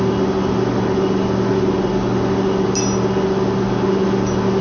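Steady low hum with a few even tones, and one sharp metallic click about three seconds in from the small parts of an airsoft pistol's barrel and hop-up assembly being handled, with a fainter tick just after.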